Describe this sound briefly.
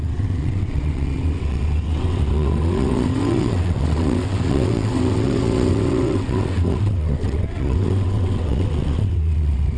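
An off-road vehicle's engine revving.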